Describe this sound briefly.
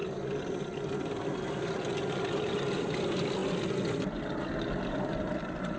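HengLong RC M1A2 Abrams model tank driving over rocks: the steady simulated engine sound from its built-in sound unit, mixed with the drive gearboxes and tracks.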